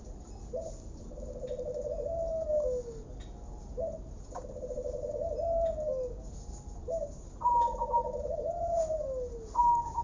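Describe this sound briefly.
Caged doves cooing over and over.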